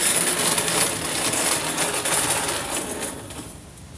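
Hornby OO-gauge Peckett W4 model locomotive running with a brake van in tow: a small motor's whirr and wheels clattering over the track, fading away about three and a half seconds in as the train moves off.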